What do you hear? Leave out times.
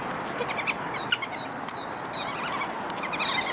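A pack of African wild dogs (painted wolves) twittering: many rapid, overlapping high chirps and squeaks over a steady hiss.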